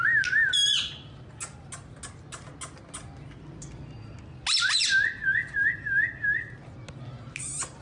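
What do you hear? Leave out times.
Indian ringneck parakeets calling: sharp, shrill screeches and short chips, broken by runs of wavering whistled notes.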